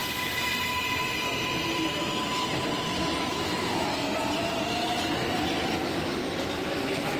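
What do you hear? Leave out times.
R142A subway train running past the platform on the rails.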